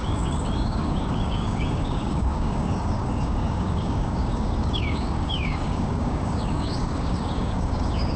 Dog walk through the filter beds capturing the sounds birdsong and occasional industry
England, United Kingdom, 13 January 2022